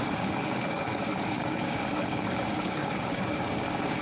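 Vinegar-and-water paksiw broth simmering in a pan of white perch, a steady bubbling with small crackles.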